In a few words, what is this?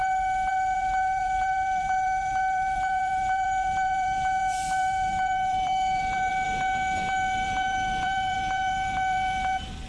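crossing alarm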